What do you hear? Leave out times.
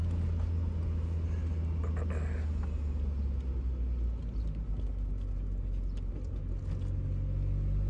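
Tofaş Doğan SLX's four-cylinder engine heard from inside the cabin while driving, its pitch climbing and dropping back several times as the car accelerates and shifts gears.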